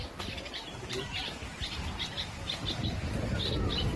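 Small birds chirping outdoors, a quick series of short high notes that comes thicker after about a second, over a low rumble that grows louder near the end.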